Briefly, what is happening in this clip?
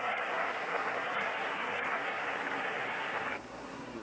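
Tennis crowd applauding.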